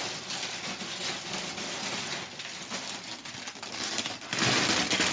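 Crinkly chip bags being handled, a continuous rustling crinkle that gets louder near the end.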